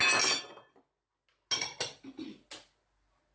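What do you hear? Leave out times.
Kitchenware clattering against a stainless steel mixing bowl.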